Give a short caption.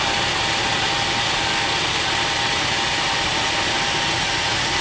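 Metal lathe spinning up with a short rising whine and running steadily while it takes a skim cut on the workpiece.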